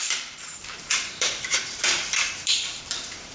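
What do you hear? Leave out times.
Clear plastic packaging bag crinkling and rustling, with scattered sharp clicks and knocks from handling the tripod's plastic and metal parts.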